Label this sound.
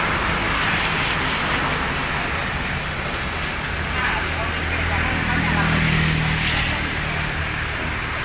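wind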